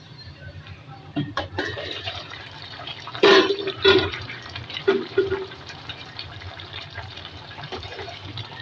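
Glass-and-steel pot lid clanking as it is lifted off the pot, with one sharp ringing knock about three and a half seconds in and a few lighter knocks after. Rice and vegetables then simmer with a soft, faint bubbling.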